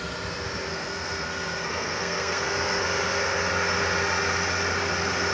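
Engines of loaded sugarcane trucks pulling hard up a steep bend toward the listener: a steady engine drone with a held whine that slowly grows louder as they approach.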